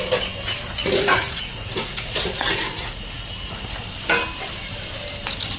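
A bundle of dry stalks rattling and knocking against each other and the clay stove as it is fed, burning, into the fire, with irregular sharp clicks and crackles.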